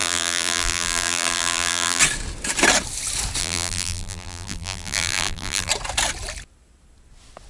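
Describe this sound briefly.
Hand ice auger cutting a hole through the ice.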